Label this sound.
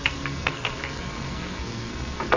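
child voice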